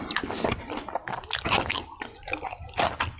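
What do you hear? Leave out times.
Close-miked chewing of a mouthful of rice, kidney beans and meat eaten by hand, with many short wet smacks and crunches.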